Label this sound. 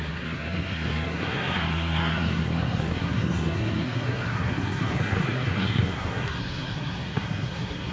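traffic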